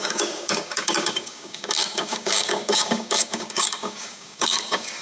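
Ratchet wrench clicking in short strokes, about two a second, tightening the fastening of a small aluminium spill tank to its bracket.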